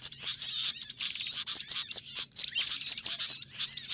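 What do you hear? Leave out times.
Dense, noisy chorus of many small wild birds chirping and calling over each other in fast, high, repeated notes: a lure recording for attracting small birds.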